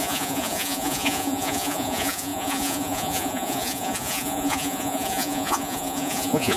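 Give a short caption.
Stand mixer running steadily with a steady hum, its dough hook kneading brioche dough in a steel bowl, with a few small knocks.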